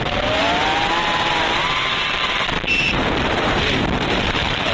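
Electric motor and propeller of an FPV flying wing heard over its analog video link's audio: a whine that rises and falls in pitch with the throttle under heavy hiss, with a brief crackle of signal breakup about three seconds in.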